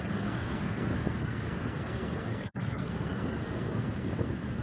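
Busy road traffic: cars and motorcycles pass close by with their engines running, in a steady dense noise. The sound cuts out for an instant a little past halfway.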